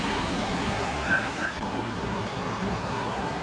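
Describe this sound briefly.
Japanese level-crossing alarm ringing with steady pitched tones while a Tokyu Tamagawa Line train passes.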